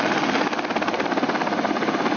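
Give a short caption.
Sikorsky helicopter hovering low, its rotor and engines making a loud, steady drone.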